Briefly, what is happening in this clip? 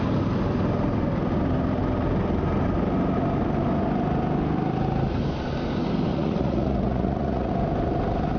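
Single-cylinder four-stroke Honda GX200 engine of a kart running under load, heard close up from on board. Its pitch rises and falls as the kart speeds up on the straights and slows for the corners.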